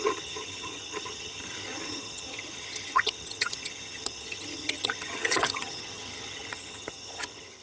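Water splashing and dripping in a plastic bucket as a yellow perch is handled and lifted out by hand, with a few sharp knocks and taps, the loudest about three and five seconds in. A faint steady high-pitched insect trill runs underneath.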